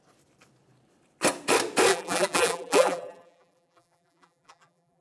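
Socket ratchet loosening a rusted 17 mm ball-joint nut on a lower control arm: a run of about six quick rasping ratchet strokes in under two seconds, then a few faint ticks.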